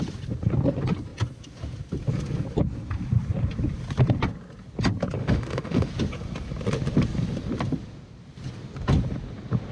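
Close, irregular knocks, bumps and rustling as people shift gear bags and climb out of a car, with the camera being jostled.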